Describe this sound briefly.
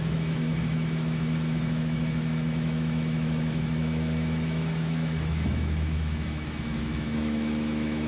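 Remapped Yamaha MT-09 inline-three engine running steadily in sixth gear on a chassis dynamometer, its speed limiter removed.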